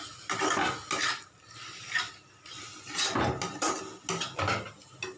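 Spatula scraping and knocking against a kadhai while stirring frying masala: a quick run of strokes, then scattered ones that stop shortly before the end.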